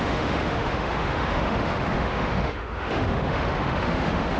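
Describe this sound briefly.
Heavy wind buffeting on the microphone over a paramotor's engine running in flight.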